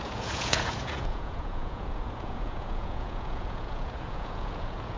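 A little crackle of dry sticks being handled, with one sharp click about half a second in, then a steady low rumble with no distinct events.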